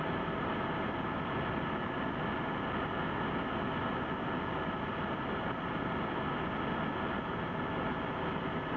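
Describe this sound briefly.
Helicopter in steady flight heard from inside the cabin: a constant dense drone of engine and rotor noise with a steady high whine on top, unchanging throughout.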